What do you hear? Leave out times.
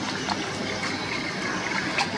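Light trickling and splashing of pond water churned by small remote-control toy swimmers, with scattered faint clicks.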